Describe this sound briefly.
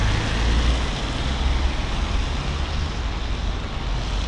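A car passing on a wet street.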